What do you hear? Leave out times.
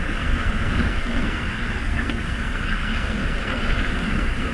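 Water rushing and hissing along the hull of a Hanse 355 sailing yacht under sail, over a low steady rumble.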